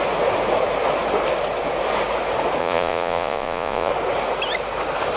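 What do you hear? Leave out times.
Water sloshing and splashing as elephants wallow in a shallow, muddy waterhole: a steady rushing noise with scattered small splashes.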